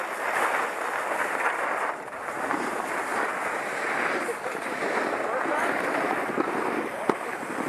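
Skiing down a packed-snow slope: a steady scraping hiss of edges on the snow, mixed with wind rushing over a helmet-mounted camera microphone, and a couple of sharp clicks near the end.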